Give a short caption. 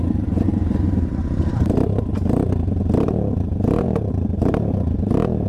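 Kayo pit bike's YX 140cc single-cylinder four-stroke engine running at a fast idle.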